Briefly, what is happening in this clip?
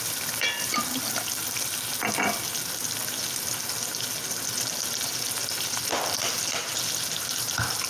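Tomato sauce sizzling as it goes into hot browned ground beef in a metal Dutch pot, with a slotted metal spoon stirring and scraping and knocking against the pot many times.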